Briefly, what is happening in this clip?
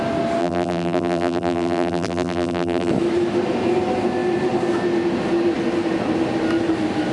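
EP2D electric multiple unit running at speed, heard from inside the passenger car.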